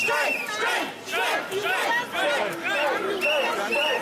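A crowd of picketers shouting and cheering together, with a whistle blown in one long blast at the start and short, repeated blasts near the end.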